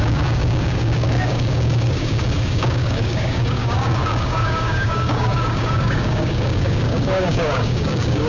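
Outdoor street background: a steady low rumble throughout, with faint voices of people in the background.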